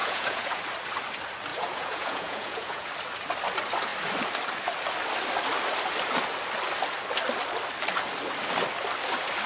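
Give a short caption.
Gentle lake water lapping and trickling against a boat's hull: a steady wash of small splashes and drips that swells and eases.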